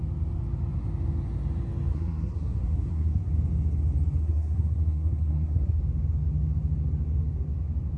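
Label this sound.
car interior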